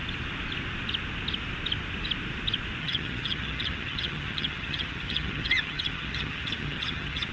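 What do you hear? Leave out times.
Osprey calling.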